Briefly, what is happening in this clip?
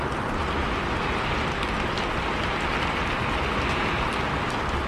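Rain falling on a rooftop: a faint, steady hiss of rainfall with scattered light drop ticks.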